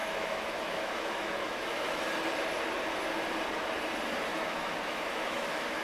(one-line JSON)
{"title": "Anykščiai district municipality, Lithuania - 5861479284", "date": "2012-09-04 05:05:00", "latitude": "55.56", "longitude": "25.09", "altitude": "69", "timezone": "Europe/Vilnius"}